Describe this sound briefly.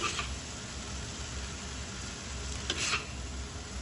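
Stir-frying in a wok: a steady sizzle.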